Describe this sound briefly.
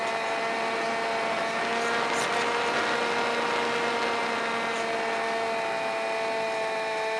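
Electric motor and propeller of an Easystar RC plane running with a steady whine over rushing wind, heard close up from under the wing.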